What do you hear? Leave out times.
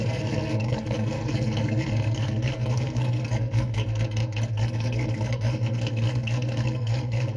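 Cold start of a 1994 Mustang SVT Cobra's 5.0-litre V8 fitted with a Steeda 19 aftermarket camshaft.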